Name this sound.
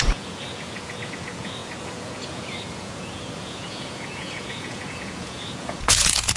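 paper rustling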